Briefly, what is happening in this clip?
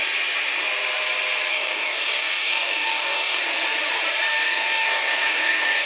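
CNC wood router spindle running as it carves wood: a steady high whine with hiss, some tones coming and going with the cut.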